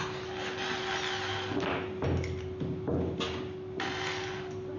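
Spade bit being fitted into a handheld electric drill's chuck: a few sharp metallic clicks and knocks from handling the bit and chuck, over a faint steady hum. The drill motor is not running.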